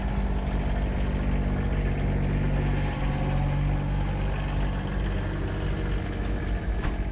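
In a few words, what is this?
diesel engine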